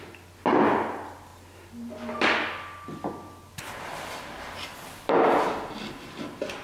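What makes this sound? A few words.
nail gun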